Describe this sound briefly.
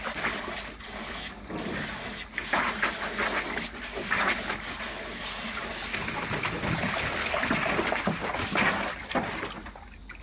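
Huskies splashing in shallow water in a plastic pond liner: irregular splashes and sloshes.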